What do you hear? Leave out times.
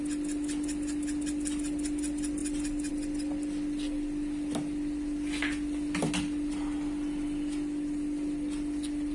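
Kitchen sounds as a bowl of crushed tomato and garlic is seasoned.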